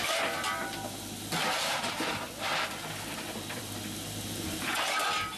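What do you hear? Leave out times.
Fireman firing a J Class steam locomotive: the steel shovel scrapes up coal and pitches it into the open firebox several times, a scraping rush at each stroke. Under it runs a steady hiss of steam in the cab, with a low hum.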